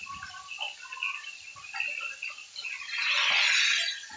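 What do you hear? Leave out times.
Fish pieces frying in hot oil in an aluminium kadai, the oil crackling softly.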